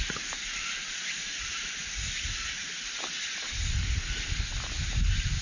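Steady, high-pitched hiss of a summer cicada chorus in the forest, with a few faint rising chirps in the first half. Light footsteps on a gravel path, and a low rumble of wind on the microphone between about three and a half and five seconds in.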